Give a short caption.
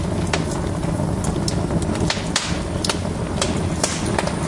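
Logs burning on a fireplace grate: a steady low rush of the flames under frequent small crackles and pops.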